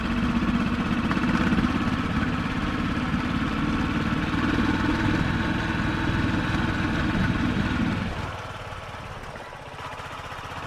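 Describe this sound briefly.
Royal Enfield Classic 350's single-cylinder engine running as the motorcycle is ridden.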